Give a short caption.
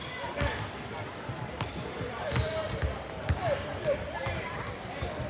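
Basketball gym chatter: scattered voices of players and spectators.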